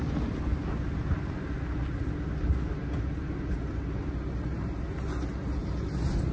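Steady low outdoor rumble of wind buffeting a phone's microphone, with a short low knock about two and a half seconds in.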